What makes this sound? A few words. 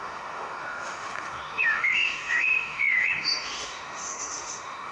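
bird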